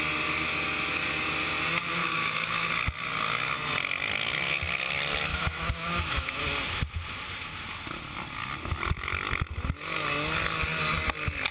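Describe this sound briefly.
Motocross bike engine running hard, its pitch rising and falling again and again as it revs and shifts through the gears. Wind buffets the microphone throughout, with sharp knocks from the bumpy track.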